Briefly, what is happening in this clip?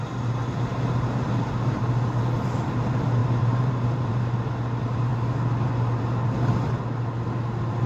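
Car cabin noise at highway speed: steady engine drone and tyre and road rumble.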